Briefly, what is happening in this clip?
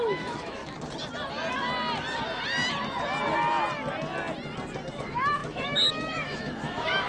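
Spectators shouting over one another at a field hockey game, several voices at once, some calls long and drawn out.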